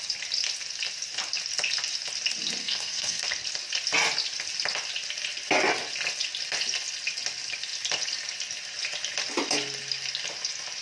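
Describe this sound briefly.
Hot oil sizzling steadily in a steel kadhai as fenugreek and cumin seeds, garlic and green chillies fry for a tadka. A utensil knocks and clinks against the pan several times.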